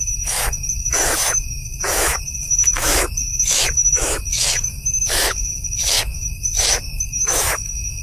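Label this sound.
owl chicks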